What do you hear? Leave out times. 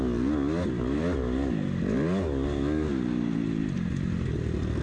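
Motocross bike engine, heard close from the bike itself, revving up and dropping back again and again as the rider works the throttle through the track's straights and turns.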